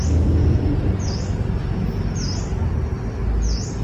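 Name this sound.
bird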